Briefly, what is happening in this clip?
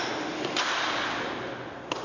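Baseballs smacking into a catcher's mitt or off his gear in a catching drill.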